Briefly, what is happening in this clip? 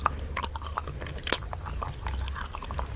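Nik-L-Nip wax bottle candy being bitten and chewed close to the microphone: many short clicks and crackles of the soft, chewy wax between the teeth.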